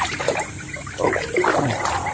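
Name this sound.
wading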